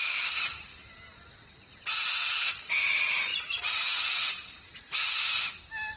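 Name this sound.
bird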